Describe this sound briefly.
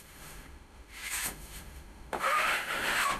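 Steel filling knife scraping across plasterboard, spreading and smoothing filler over a plug repair in a series of irregular strokes.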